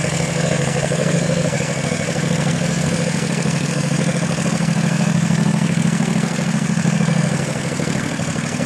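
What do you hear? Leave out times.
Moto Guzzi Breva 1200's air-cooled V-twin idling steadily.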